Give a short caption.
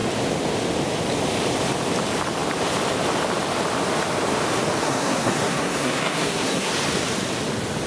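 Ocean surf breaking and washing up a sandy beach.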